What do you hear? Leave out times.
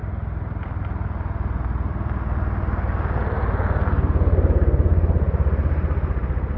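A motor vehicle passing.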